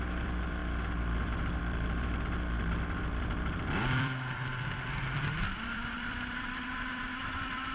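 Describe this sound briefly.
Onboard sound of an RC car's motor.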